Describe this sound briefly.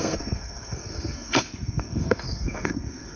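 Insects chirring steadily in a high, even drone, over scattered clicks and knocks of camp gear being handled.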